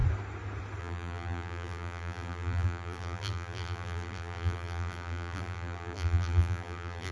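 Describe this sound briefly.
Steady low hum and hiss of room tone picked up by a handheld phone's microphone, with a few soft low thumps and light clicks from the phone being handled.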